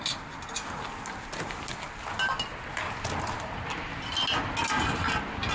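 Metal wrench clicking and clinking against bolts and mounting hardware as a motorcycle skid plate is fastened: irregular sharp clicks, some with a short metallic ring, bunched together about halfway through and again near the end.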